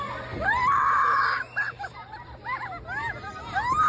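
Children laughing and shrieking excitedly, with one long high-pitched squeal about a second in and shorter squeals after it.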